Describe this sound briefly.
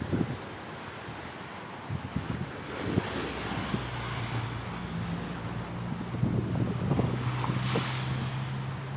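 Rough surf breaking and washing against a seawall, with wind buffeting the microphone.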